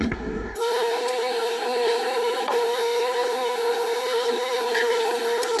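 A few short clicks, then a steady machine-like hum with a clear mid-pitched tone for about five seconds, with a single click partway through. The hum starts and cuts off abruptly.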